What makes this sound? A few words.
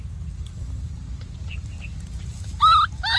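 animal call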